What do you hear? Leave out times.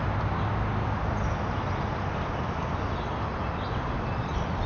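Outdoor background: a steady rushing noise with a low rumble underneath, and small birds chirping faintly throughout.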